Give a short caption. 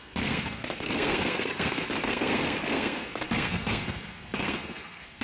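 Aerial fireworks bursting in quick succession.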